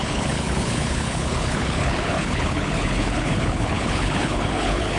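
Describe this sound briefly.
Car-carrier truck, loaded with vehicles, driving past: steady engine rumble and road noise.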